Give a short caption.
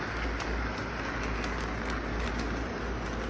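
Electric model train running on its track: a steady rolling hum with a low electrical buzz under it and frequent sharp clicks from the wheels and rail joints.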